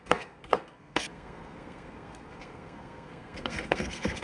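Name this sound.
knife chopping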